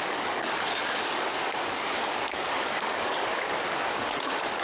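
Shallow creek water running steadily, a continuous even rush, with a few short sharp clicks over it.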